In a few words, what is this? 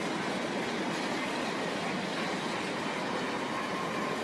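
freight train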